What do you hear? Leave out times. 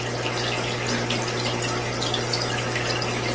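Saltwater aquarium's water circulation trickling and bubbling steadily, with a constant low hum underneath.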